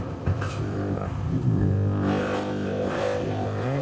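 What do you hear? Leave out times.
Big-turbo Ford Focus ST's four-cylinder turbo engine accelerating hard through three gears, heard from inside the cabin: the pitch climbs through each pull and drops at each upshift, with a faint turbo whistle rising over the pulls.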